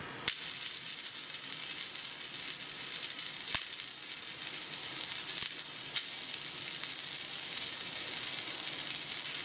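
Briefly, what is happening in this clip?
20-watt MOPA fiber laser marking polycarbonate: a loud, high, even hiss as the pulsed beam burns into the plastic, with a few sharp clicks.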